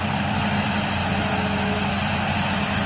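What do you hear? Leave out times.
Hitachi Zaxis hydraulic excavator's diesel engine running steadily as it digs the ditch.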